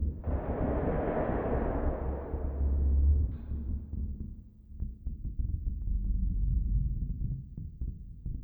Altstadt, Düsseldorf, Deutschland - Düsseldorf, Bridge Oberkassel, bridge abutment
Inside the bridge abutment of the Oberkasseler bridge. The sounds of car traffic and trams passing by and reverbing in the inner bridge hall.
This recording is part of the exhibition project - sonic states
soundmap nrw - topographic field recordings, social ambiences and art places
Düsseldorf, Germany, 19 November 2012